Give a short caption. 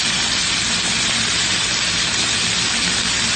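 Sautéed canned tuna, tomatoes and onion sizzling steadily in oil in a pan.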